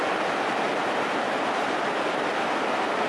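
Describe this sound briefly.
The Ganges flowing steadily past shallow boulders: a constant, even rush of water. Faint short high chirps come through a few times.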